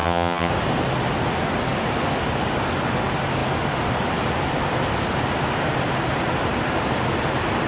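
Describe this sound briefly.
Steady outdoor background noise.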